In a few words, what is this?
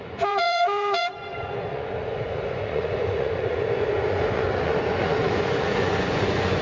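train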